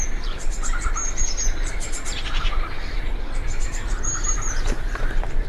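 Birds chirping: short high phrases repeated every second or two, with lower chirps between them, over a low steady hum.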